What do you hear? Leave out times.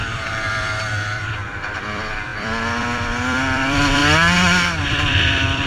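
2007 Yamaha YZ125's 125cc two-stroke single-cylinder engine, heard from on the bike while it is ridden, its revs rising and falling repeatedly as the throttle is worked.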